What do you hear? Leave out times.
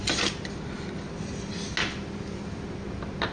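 Small sharp clicks of metal and plastic parts as a syringe plunger is handled and fitted into a Hamilton PB-600 repeating dispenser: four clicks at uneven intervals over a faint steady room hum.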